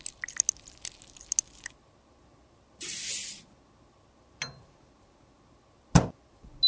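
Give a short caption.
Close-miked handling of cosmetics and tools.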